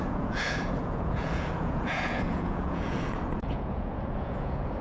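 A man breathing hard, catching his breath after climbing a tree: three loud, breathy exhales in the first two and a half seconds. A short sharp knock comes about three and a half seconds in.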